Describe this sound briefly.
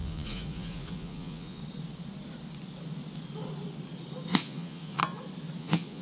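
A can of refrigerated biscuit dough being opened: the paper wrapper peels off.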